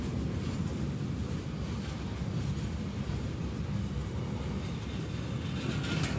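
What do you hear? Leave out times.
Container freight train's wagons rolling past at close range: a steady rumble of bogie wheels on the rails with clickety-clack and faint wheel squeal.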